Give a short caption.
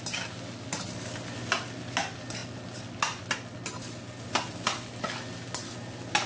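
A metal spatula scrapes and clanks against a stainless-steel wok as fried rice is stirred continuously.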